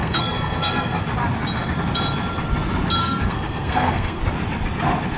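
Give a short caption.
Replica heritage tram running on its rails.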